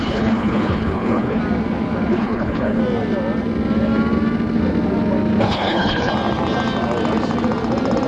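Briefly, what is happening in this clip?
Small engine of a radio-controlled model powered parachute running with a steady drone, its pitch sliding slowly down and back up as the model comes in to land.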